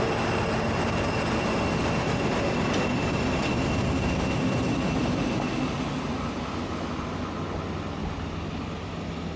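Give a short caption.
Diesel train running.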